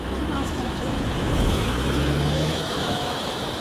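Car engine as an SUV pulls away, its note rising briefly about halfway through, over street traffic noise.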